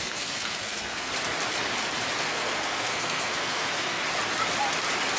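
Hail falling with rain: a steady dense hiss, peppered with many small sharp ticks of hailstones striking surfaces.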